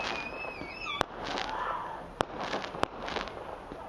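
A consumer firework firing shot after shot: about five sharp bangs roughly a second apart, each followed by a crackling hiss. A wavering whistle fades out about a second in.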